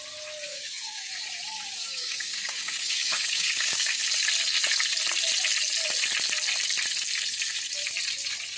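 Hot oil sizzling and crackling in a steel wok over a portable gas burner, growing louder about two and a half seconds in.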